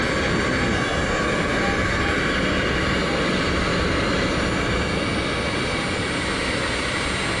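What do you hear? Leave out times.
Heat gun running steadily, its fan blowing hot air with a constant whooshing hum as it melts a plastic plug into a hole in a kayak hull.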